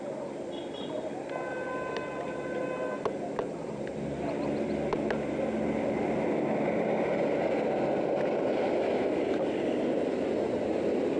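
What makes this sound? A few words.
background noise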